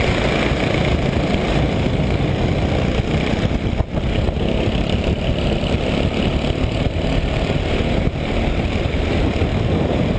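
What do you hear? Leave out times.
Racing kart engine running hard through a lap, picked up by the onboard camera on the kart, loud and steady with a couple of brief dips.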